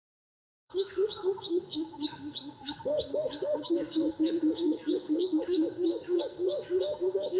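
Birds calling, starting about a second in: a fast, even run of low hooting notes with a repeated high, falling chirp above them, several notes a second.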